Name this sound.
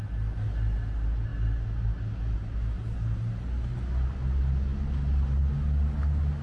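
car engine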